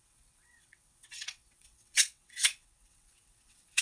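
Dispensing gun for a 4-to-1 two-part acrylic adhesive cartridge clicking as its plunger is fitted and worked by hand: a short rattle about one and a half seconds in, then single sharp clicks twice near the middle and once near the end.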